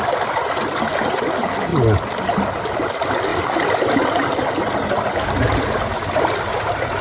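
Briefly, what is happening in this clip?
Shallow water splashing and trickling as hands and a metal bowl scoop fish out of a net trap, a steady watery rush with a few soft knocks.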